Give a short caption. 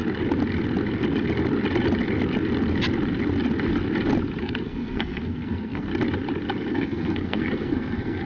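A bicycle rolling along a snowy road, heard through a camera mounted low on the bike: a steady, loud, deep rushing noise of wind on the microphone and tyres on snow.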